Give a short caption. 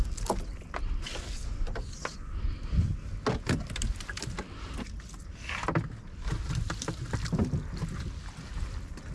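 Gill net being hauled by hand into a small fishing boat, with irregular knocks, clicks and wet, watery handling sounds over a low rumble.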